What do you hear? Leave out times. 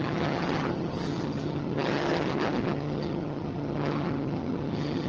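Steady low droning hum of running plant machinery and live electrical equipment.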